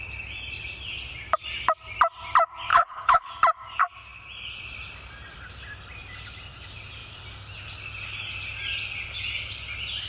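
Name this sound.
turkey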